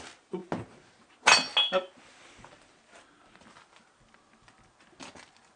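Loose household junk knocking and clinking as it is bumped: a few sudden knocks, then the loudest clatter about one and a half seconds in with a short metallic or glassy ring, and a few faint clicks later on.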